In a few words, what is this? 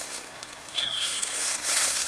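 plastic bag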